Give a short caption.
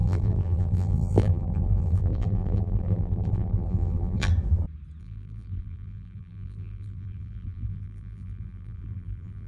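Pickup truck engine idling steadily while a bumper-pull trailer is unhitched, with sharp metal clinks and rattles from the coupler pin, latch and safety chains.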